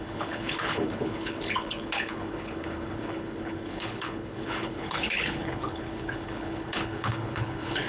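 A water-dampened sheet of dry yufka being laid and pressed down by hand in a round metal baking tray: scattered soft crackles, taps and drips, over a faint steady hum.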